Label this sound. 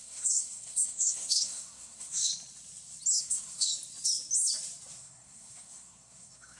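monkey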